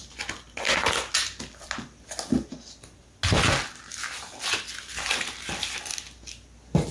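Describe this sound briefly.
Plastic food packages crinkling and rustling as they are handled and arranged.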